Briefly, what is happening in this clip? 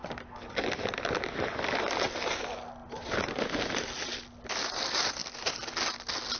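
Crunching and crinkling as bulbs are planted by hand: a plastic bag rustles and dry mulch and soil are worked and scraped.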